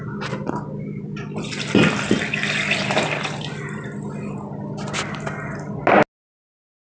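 Milk being poured from a glass into a stainless steel blender jar over broken Oreo biscuits, splashing for about two seconds after a knock about one and a half seconds in. A sharp knock near the end, then the sound cuts out completely.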